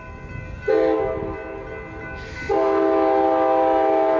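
Amtrak Corridor train's air horn sounding its chord. There is a short loud blast about a second in, then a long loud blast from about the middle until near the end, with the horn fainter in between.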